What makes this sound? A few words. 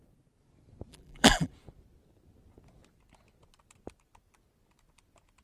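calculator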